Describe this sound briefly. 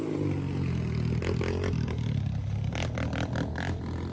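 200 cc dirt bike engine under way on a dirt track, its pitch rising and falling with the throttle.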